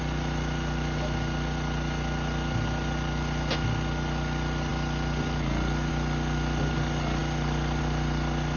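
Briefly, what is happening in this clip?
Gasoline engine of a hydraulic log splitter running steadily.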